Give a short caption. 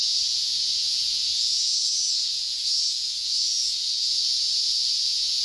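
Steady, loud, high-pitched insect drone.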